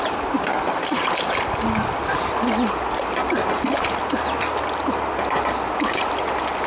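Shallow river water flowing, with small irregular splashes and trickles as a hand dips into the water over a pebbly riverbed.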